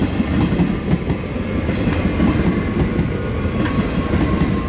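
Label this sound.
passenger train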